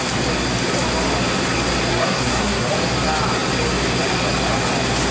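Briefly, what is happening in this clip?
Steady low rumble of a head boat's engine running, with indistinct voices on deck.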